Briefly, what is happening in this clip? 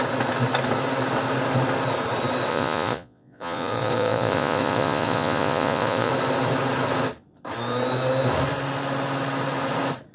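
Single-serve personal blender running as it blends a strawberry smoothie.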